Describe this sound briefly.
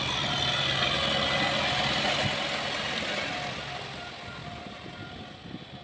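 Kubota tractor's diesel engine running under load as its rear rotary tiller churns through flooded paddy mud.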